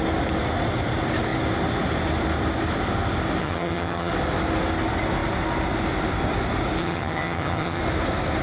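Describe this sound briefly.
V/Line N class diesel-electric locomotive passing with its train: a steady drone of engine and wheels.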